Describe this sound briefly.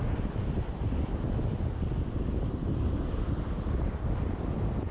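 Wind buffeting the microphone: a steady, loud rushing noise, heaviest in the low range.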